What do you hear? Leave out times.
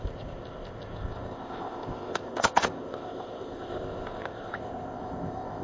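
Surf washing over a rock ledge, with wind on the microphone.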